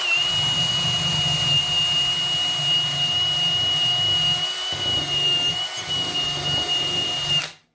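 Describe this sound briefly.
Cordless drill spinning a wire cup brush against a rusty steel axe head, a steady motor whine over the grind of the wire bristles, with its battery running low.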